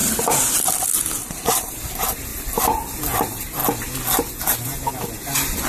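Knife knocking against a cutting board while a large fish is cut up: about a dozen sharp knocks at uneven intervals.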